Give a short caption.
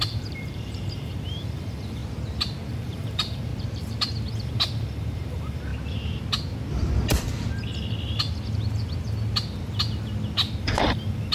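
A quiet backyard with faint bird chirps and scattered small clicks.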